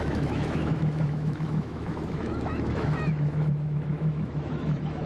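Personal watercraft (WaveRunner) engine running at low speed, a steady hum that dips briefly a little over one and a half seconds in and then picks up again, with water splashing and wind on the microphone.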